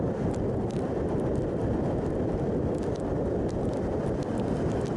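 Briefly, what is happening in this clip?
Steady wind rush over the microphone of a 2007 Triumph Sprint ST 1050 riding at an even speed on a wet road, with its three-cylinder engine blended underneath.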